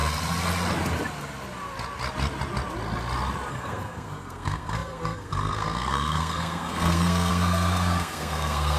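Kubota tractor's diesel engine working under load as its front blade pushes a heap of uprooted roots and brush, with the engine pitch rising and falling. Sharp cracks of branches snapping come in the middle, then the engine runs louder and steadier near the end.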